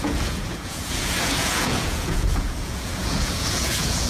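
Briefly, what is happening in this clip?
Sliding glass door worked open with a few clicks and knocks.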